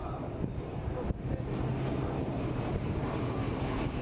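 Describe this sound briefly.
Jet noise of the Boeing 747 Shuttle Carrier Aircraft, with Space Shuttle Endeavour on its back, and its escort jet flying low past.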